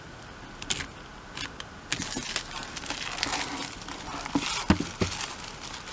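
Clear plastic shrink wrap being torn open and peeled off a hardcover album, crinkling and crackling in irregular bursts that get busier about a third of the way in.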